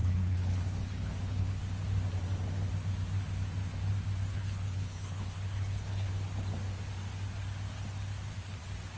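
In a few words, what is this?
traffic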